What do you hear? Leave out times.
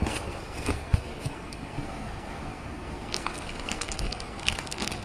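Plastic packaging crinkling and rustling in irregular bursts, with cardboard scraping, as a mixer grinder is handled in its box and unwrapped.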